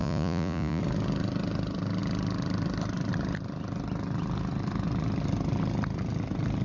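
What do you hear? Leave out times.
A small engine running steadily.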